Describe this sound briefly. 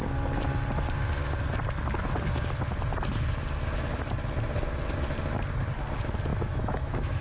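Vespa PX80 scooter with a DR136 Krüger cylinder kit on the move, its two-stroke single-cylinder engine running and its pitch slowly rising and falling with the throttle, under heavy wind buffeting on the microphone.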